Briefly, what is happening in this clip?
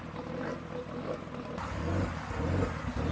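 Nissan RB25DET turbo straight-six idling on Haltech Elite rotational idle ("ghost cam") with injection cut and VCT on at idle.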